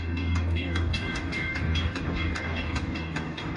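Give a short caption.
Railroad crossing bell ringing with quick, evenly repeated strikes.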